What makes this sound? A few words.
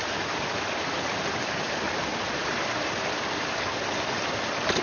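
stream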